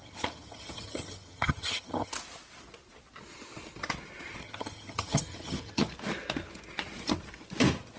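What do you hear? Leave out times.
Handling noise from VHS tapes and their plastic cases being picked up and moved: quiet rustling broken by scattered clicks and knocks.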